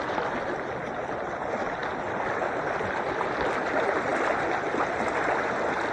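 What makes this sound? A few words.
water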